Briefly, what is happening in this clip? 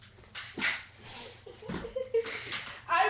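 Metal crutches swung and struck together.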